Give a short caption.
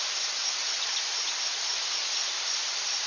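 Insects calling: a steady high-pitched drone with a rapid, evenly pulsing chirp beneath it. Short clusters of quick high bird chirps break in now and then.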